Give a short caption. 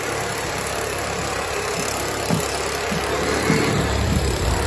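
Small petrol engine of a radio-controlled model boat running steadily as the boat travels across the water.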